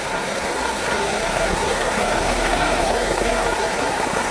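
Heavy truck's diesel engine running steadily under load as the truck pulls away, growing gradually louder.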